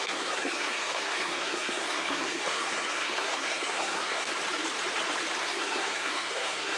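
A stream running steadily, an even rush of water, with a single short click just under half a second in.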